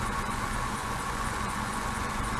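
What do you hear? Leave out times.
In-car driving noise picked up by a dashcam at low speed: a steady run of engine and road noise under a constant high-pitched whine.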